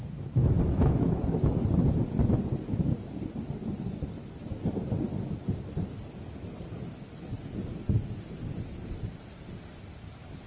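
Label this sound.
thunderstorm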